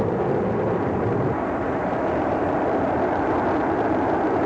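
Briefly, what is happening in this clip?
Six solid-fuel Nike rocket motors propelling a locomotive down a track, a loud, steady rushing noise of rocket exhaust.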